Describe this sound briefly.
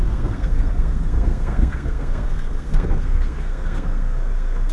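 Car cabin noise from a dashcam.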